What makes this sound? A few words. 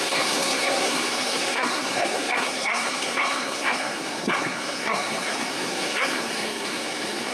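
dog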